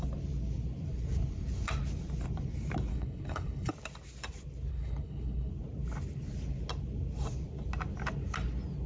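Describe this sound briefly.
Scattered light clicks and taps of a metal gooseneck phone holder's clamp head and braided arm being handled.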